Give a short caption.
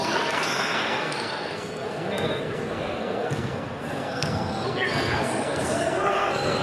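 Basketball dribbled on a hardwood gym floor, with sneakers squeaking and players' voices echoing in the hall.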